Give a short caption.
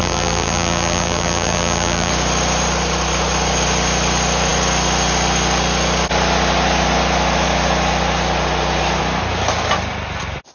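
The sawmill's small gasoline engine running steadily.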